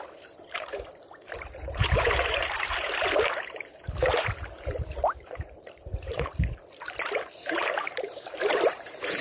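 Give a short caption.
Choppy lake water lapping and splashing right at the microphone in irregular surges, with gusts of wind rumbling on the microphone.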